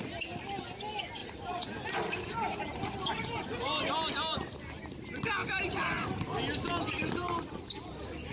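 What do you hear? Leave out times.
Outdoor basketball game in play: players and onlookers calling out across the court.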